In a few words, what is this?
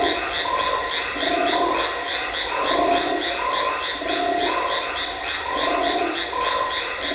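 frogs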